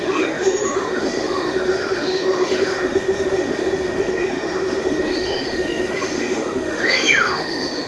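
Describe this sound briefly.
Many caged birds chirping and squawking together in short calls that fall in pitch.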